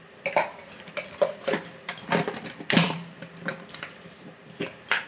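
Irregular light clicks and taps of a small spoon and a plastic spice jar and its lid being handled while spice powder is spooned into a steel kadai. About a dozen taps, the loudest about two and a half seconds in.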